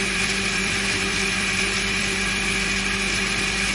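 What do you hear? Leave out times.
Small electric motor of a miniature toy concrete mixer running, a steady whirring hum as it turns the tin-can drum.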